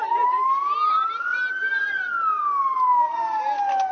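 Emergency vehicle siren on a slow wail, its pitch rising for about two seconds and then falling for about two seconds, with voices underneath.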